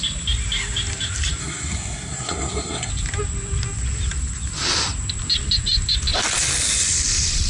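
Wetland ambience: a steady high-pitched insect drone with a rapid chirping call, about six chirps a second, heard at the start and again later, over a low rumble of wind on the microphone. There are two short rushing noises, about four and a half and six seconds in.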